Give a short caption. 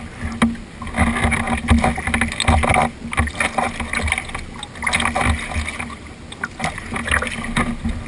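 Water splashing and lapping against a sea kayak's hull as it is paddled through light chop, in irregular rising and falling splashes.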